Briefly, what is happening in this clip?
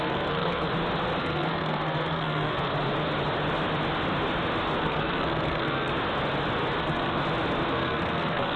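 Small drone's electric motors and propellers heard from its onboard camera: a loud, steady hum whose pitch wavers slightly, under a constant rushing noise.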